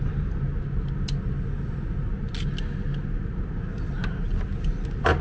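A knife stripping insulation off an extension cord's copper wire: a few small clicks, then a sharp double crackle a little after five seconds in as the blade cuts through. A steady low hum runs underneath.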